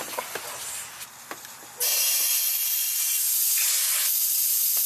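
A few light clicks, then about two seconds in a steady hiss of rushing air starts suddenly and keeps going.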